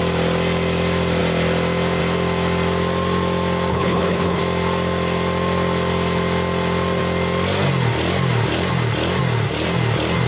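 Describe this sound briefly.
Yamaha Vega ZR motorcycle's single-cylinder four-stroke engine being kicked over repeatedly and hard to start.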